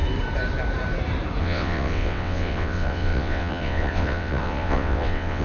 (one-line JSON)
{"title": "Taipei Main Station, Zhongzheng District, Taipei City - Taipei Main Station", "date": "2012-12-03 18:06:00", "latitude": "25.05", "longitude": "121.52", "altitude": "12", "timezone": "Asia/Taipei"}